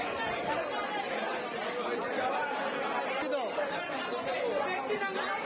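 Many people talking at once: continuous overlapping chatter of voices, with no single speaker standing out.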